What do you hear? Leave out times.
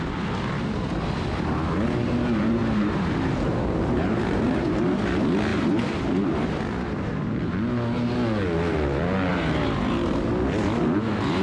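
Dirt bike engine heard from the rider's helmet camera, revving up and falling back again and again as the bike accelerates and shifts around the track. Other dirt bikes' engines mix in around it, over a rough rush of noise.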